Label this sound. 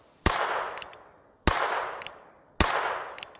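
revolver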